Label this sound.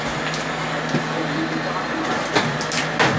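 card handling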